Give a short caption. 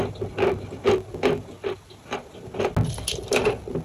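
Close-miked chewing and biting of a dry chalk block.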